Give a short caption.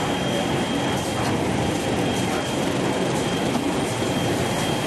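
Toilet-paper and kitchen-towel roll converting and wrapping machinery running: a steady, dense mechanical clatter of conveyors and drives, with a thin, steady high whine.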